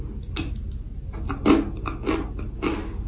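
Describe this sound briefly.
Biting and chewing chunks of raw cornstarch: clusters of crisp crunches with short pauses between, over a steady low hum.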